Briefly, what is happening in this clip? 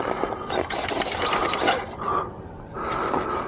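Class 2 RC rock crawler working over rock: the electric motor and geared drivetrain whine in short pulls, while the tyres and chassis scrape and click on the stone.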